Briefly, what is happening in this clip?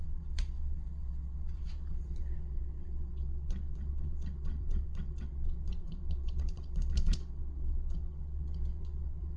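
Kneaded eraser tapped and dabbed against charcoal-covered sketchbook paper: clusters of light, quick clicks, over a steady low hum.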